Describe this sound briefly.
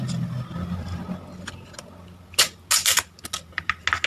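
Foil seasoning sachets from an instant noodle pack crinkling as they are handled and torn open.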